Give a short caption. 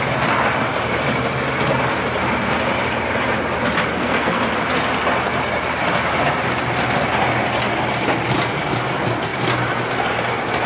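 Gauge 1 live-steam model locomotive pulling three coaches along the track: a steady running noise with a low hum, broken by scattered clicks of wheels over the rail joints.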